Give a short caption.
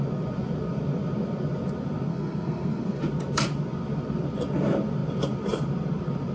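Steady low hum with a handful of light clicks and clinks from glass jars and a lid being handled.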